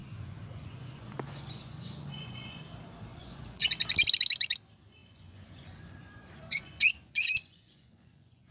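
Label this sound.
budgerigar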